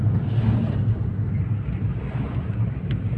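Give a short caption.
Steady engine hum and road noise of a moving car, heard from inside, with wind buffeting the microphone.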